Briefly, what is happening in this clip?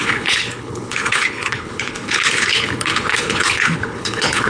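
Green-lipped mussel shells clattering against each other and the bowl as they are tipped into a pot of broth.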